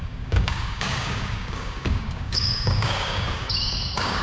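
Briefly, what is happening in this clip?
Badminton doubles rally on a wooden sports-hall floor: sharp racket hits on the shuttlecock and thudding footfalls.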